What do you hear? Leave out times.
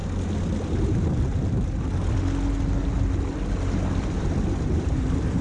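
Boat's outboard motor running steadily at trolling speed, over the rush of wind and choppy water.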